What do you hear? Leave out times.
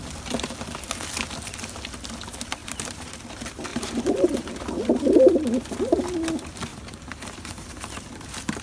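Domestic pigeons cooing in a coop, in repeated low bouts.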